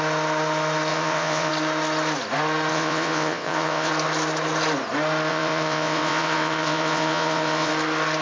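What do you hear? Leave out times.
Electric immersion stick blender mixing soap batter of oils and lye solution.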